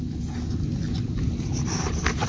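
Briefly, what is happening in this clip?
Dog eating cooked rice off a plastic tray up close: a busy run of quick, irregular licking and chewing clicks as its tongue and teeth work against the plastic.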